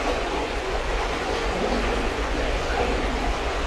Utena, Lithuania, under the small bridge
small omni mics under the bridge
Utenos rajono savivaldybė, Utenos apskritis, Lietuva, 26 October 2020